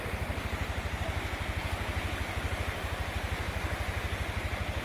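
Swollen river in flood, its fast, high water rushing with a steady roar. A fast, even low throbbing runs underneath.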